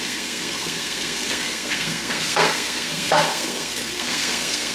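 Steady frying sizzle from a pan of chicken heating on the stove, with two sharp clicks a little under a second apart midway through.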